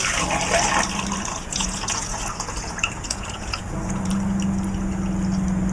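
Coconut water pouring from a chopped-open coconut into a plastic cup and splashing, then dribbling off in scattered drips. About three and a half seconds in, a steady low hum joins.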